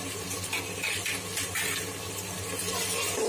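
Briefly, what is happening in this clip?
Tomato, green chilli and ginger masala sizzling in oil in a steel pot, while a metal slotted spoon stirs it, scraping and clinking against the pot several times.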